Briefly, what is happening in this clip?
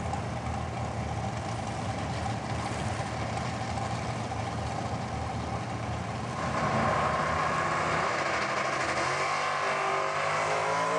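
Drag-racing cars running at the starting line.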